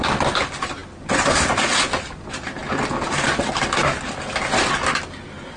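Cardboard door of a jewellery advent calendar being pulled and torn open, then crackling cardboard and packaging being handled. The loudest burst of tearing comes about a second in and lasts about a second.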